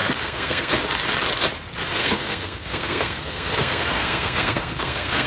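Bubble wrap and a thin plastic bag being pulled apart and crumpled by hand: continuous crinkling and rustling with small crackles, easing off briefly about one and a half seconds in.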